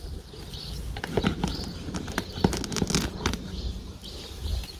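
A small white onion pulled by hand from planter soil: a run of small crackles and rustles as its roots tear loose, with birds chirping faintly.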